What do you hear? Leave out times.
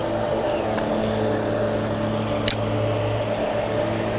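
Steady, low-pitched engine hum holding at one level.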